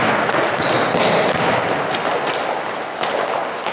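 Basketball game on a sports-hall court: sneakers squeaking on the floor many times in short high squeals, with a few knocks of the ball bouncing over the hall's echoing background noise.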